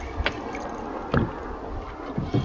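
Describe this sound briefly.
Scattered light clicks and knocks from a fishing rod and reel as a hooked fish is played, over a low rumble of wind and water against a small boat.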